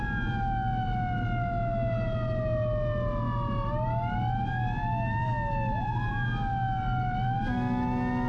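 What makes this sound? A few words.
siren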